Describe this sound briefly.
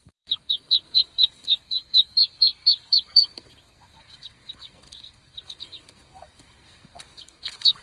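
A bird calling.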